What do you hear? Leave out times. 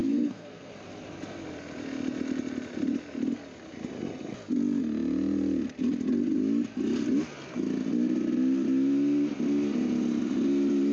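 Dirt bike engine running under throttle on a trail ride, its revs rising and falling.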